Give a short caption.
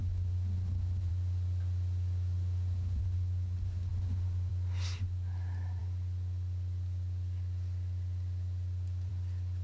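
A steady, loud low hum.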